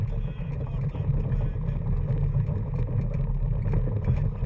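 Car engine and tyre noise inside the cabin while driving along a rough dirt track: a steady low rumble.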